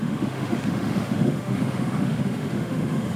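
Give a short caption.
Motorcycle engine running steadily while riding over a rough, rocky dirt trail.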